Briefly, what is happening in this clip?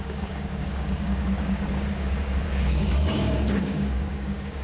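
Jeep Wrangler YJ's engine pulling under load as it crawls over boulders, its steady low drone rising in several swells of revving.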